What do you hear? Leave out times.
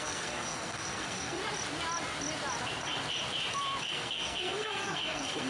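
Forest insects chirping.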